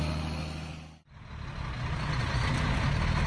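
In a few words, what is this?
truck engine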